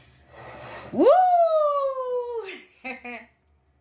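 A long, high vocal note that rises sharply and then slides slowly down for about a second and a half, after rustling close to the microphone. A short voiced sound follows.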